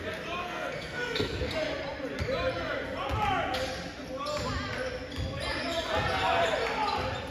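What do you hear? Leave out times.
Basketball bouncing on a hardwood gym floor during a game, with players and spectators calling out, echoing in a large gymnasium.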